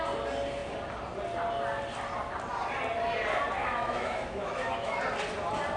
Fengshan Station - Platform
in the station platform waiting for the train, Sony Hi-MD MZ-RH1, Rode NT4